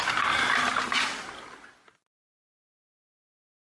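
A plastic toy car handled on a wooden floor: a few light clicks and rustles that fade out within about two seconds, followed by silence.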